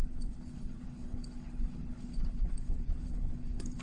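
Wind buffeting the microphone in uneven gusts over a steady low hum from a running machine, with faint scattered ticks.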